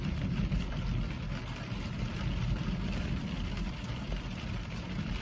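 Rain falling on a car, heard from inside the cabin, with a heavy low rumble that swells in at the start and holds steady.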